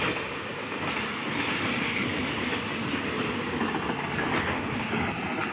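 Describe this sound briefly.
A diesel-electric freight locomotive and its train of container flatcars passing close by.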